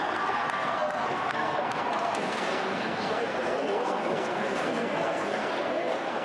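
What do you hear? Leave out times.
Spectators chattering in the stands of an ice rink's hall, with a few sharp knocks from the hockey play: puck and sticks striking the boards and ice.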